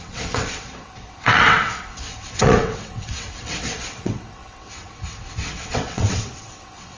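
Knife cutting a piece of guanciale on a wooden cutting board: two sharp knocks on the board about one and a half and two and a half seconds in, then softer scattered knocks and scraping.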